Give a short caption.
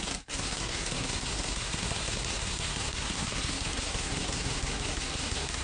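Automatic gunfire: long, unbroken bursts of very rapid fire, with three brief breaks.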